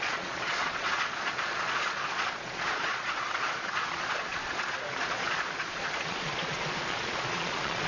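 Water from a broken fire-suppression water main rushing up out of the ground: a loud, steady hiss.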